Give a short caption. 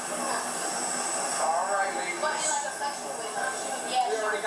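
Several people talking at once, muffled and indistinct, over a steady mechanical background hum.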